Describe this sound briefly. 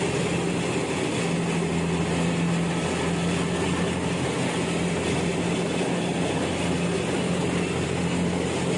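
Rice combine harvester's diesel engine running steadily, a constant low drone with the dense mechanical clatter of the working machine over it.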